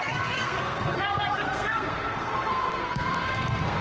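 Shouts from players, coaches and spectators across a youth indoor soccer game, with one sharp thump of the ball being kicked a little after three seconds.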